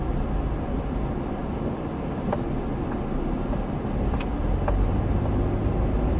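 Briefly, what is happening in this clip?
A car driving on a rough street, its engine and road noise heard from inside the cabin, with a few sharp clicks or rattles.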